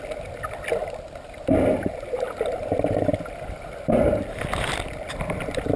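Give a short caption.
Shallow surf over a pebble and rock bottom heard underwater: muffled, continuous water movement with irregular knocks and surges.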